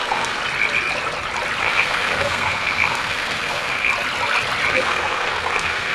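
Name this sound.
stream, rain, train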